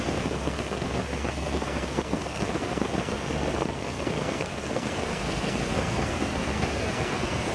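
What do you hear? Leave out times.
Heavy rain falling in a steady downpour.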